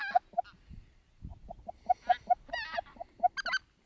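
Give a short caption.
Geese honking.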